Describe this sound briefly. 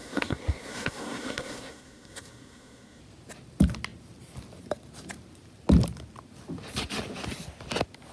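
A small plastic slime tub being flipped and landing on carpet with dull thumps.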